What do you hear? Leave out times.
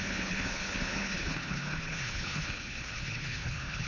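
Jet ski engine running.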